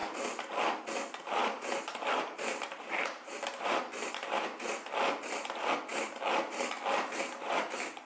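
Pull-cord manual vegetable chopper worked fast, about three pulls a second: each pull zips the cord out and spins the blades through chopped onion, green chilli and herbs in the plastic bowl.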